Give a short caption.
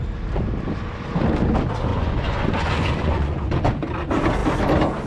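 Garbage truck running with a steady low rumble, its body rattling and knocking.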